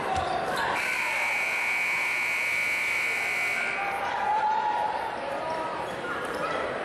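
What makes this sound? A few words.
buzzer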